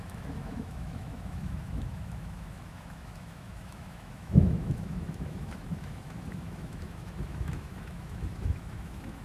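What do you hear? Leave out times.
Steady low rumbling noise.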